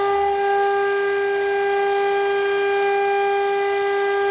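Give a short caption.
CNC router spindle fitted with a 90-degree V-bit, spinning up to speed with a steady, even-pitched hum and no cutting noise.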